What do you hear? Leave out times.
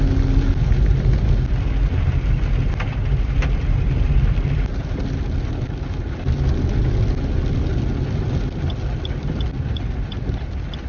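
Car driving in heavy rain on a wet road, heard from inside the cabin: a steady low rumble of engine and road noise.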